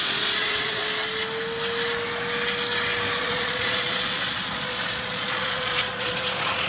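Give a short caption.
Blue Evolution S+ steam cleaner with vacuum working on tile grout.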